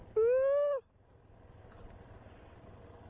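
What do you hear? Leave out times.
Motorcycle riding a rough dirt road, its engine running under steady wind and road noise that slowly grows louder.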